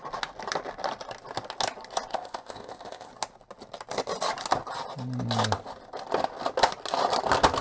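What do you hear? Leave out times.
Clear plastic blister packaging being bent and pried apart by hand.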